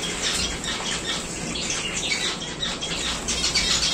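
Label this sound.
finch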